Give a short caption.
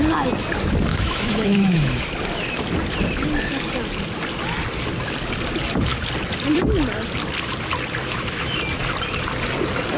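Water running and lapping along a Hobie kayak's hulls as it moves across a lake.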